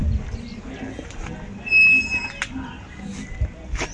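A single short, high whistled note about halfway through, followed by a sharp click, over faint outdoor background.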